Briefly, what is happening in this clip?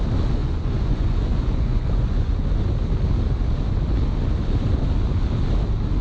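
Steady rumble of wind buffeting the microphone, mixed with road noise from a car driving along at speed.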